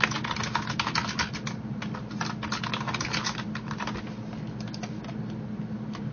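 Typing on a computer keyboard: a quick run of keystrokes for about four seconds, then a few scattered key presses, over a steady low hum.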